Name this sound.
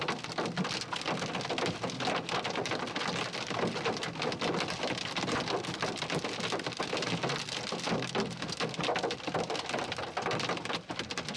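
hail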